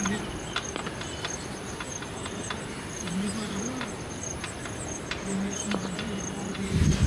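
Insects chirping steadily in the grass: a high, even, pulsing trill. Faint distant voices come and go, and there is a brief low rumble near the end.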